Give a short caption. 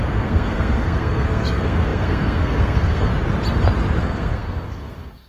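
Outdoor ambience: a steady, low rumbling hush like wind and distant background noise, with a few faint bird chirps.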